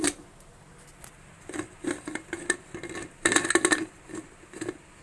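Ganga aluminium pressure cooker lid being fitted and closed onto the pot: a run of metal clinks, knocks and scrapes, busiest about three to three and a half seconds in.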